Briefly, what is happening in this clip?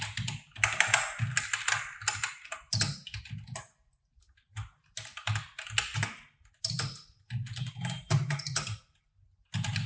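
Typing on a computer keyboard: runs of quick key clicks in bursts, broken by short pauses, as code is entered.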